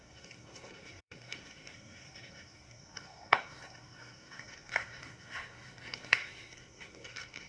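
Paper rustling and crinkling as hands fold and handle a paper dress pattern, with a few sharper crackles scattered through.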